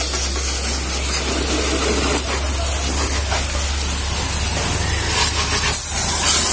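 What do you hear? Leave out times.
Pressure washer jet spraying water onto a car's bodywork and wheel, a steady loud hiss of spray.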